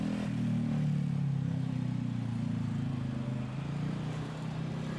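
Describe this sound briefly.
Boeing 787-9 Dreamliner's twin jet engines at takeoff power: a loud rumble as the airliner rolls past on the runway, fading as it lifts off and climbs away.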